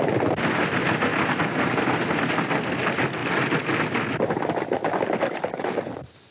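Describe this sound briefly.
A gun battle: many rifles and revolvers firing rapidly, the shots overlapping into a dense crackle.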